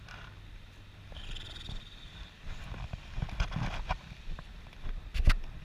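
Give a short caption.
Camera being handled: scraping and rubbing against clothing.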